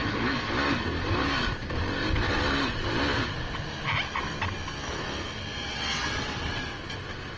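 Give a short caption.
Off-road vehicle's engine running as it rides a rough dirt trail.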